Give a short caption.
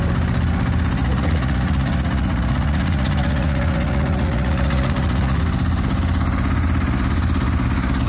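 Small road roller's diesel engine running steadily.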